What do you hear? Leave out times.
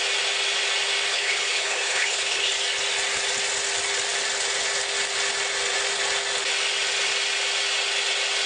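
Drill press motor humming steadily while a twist drill cuts into a round metal workpiece.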